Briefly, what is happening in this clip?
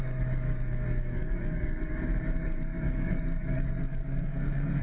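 Suzuki GSX-R600's inline-four engine running at a steady cruise with wind rumble on the microphone. The engine note holds steady, with a few sudden steps in pitch as gears change.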